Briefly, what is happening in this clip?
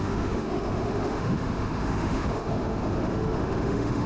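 Motorcycle engine running at freeway speed under wind rush on the rider's microphone.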